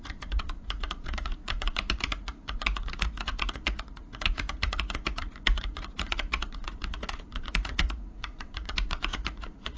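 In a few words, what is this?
mechanical keyboard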